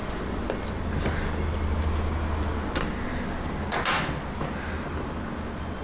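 A pen tip scraping and tapping along the seal of a cardboard phone box, with one short, loud tearing swish a little past halfway as the seal is cut. A steady low hum runs underneath.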